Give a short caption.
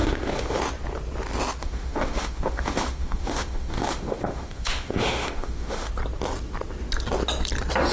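Pani puri being eaten close to the microphone: crisp hollow puris filled with spicy pani crunching as they are bitten, with wet chewing between bites.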